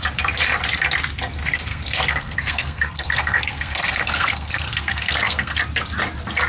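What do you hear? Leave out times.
Wet fermented fruit pulp squelching as it is squeezed by hand in a stainless mesh strainer, with the fermented fruit juice dripping and trickling into a steel bowl below: a steady run of small wet clicks and crackles.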